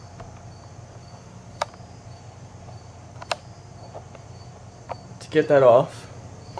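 Two sharp metal clicks, about one and a half and three and a half seconds in, as a bare aluminium carburetor body is handled and turned in the hands. About five and a half seconds in comes a short spoken 'um'-like sound, the loudest thing here, over a faint high pulsing hum in the background.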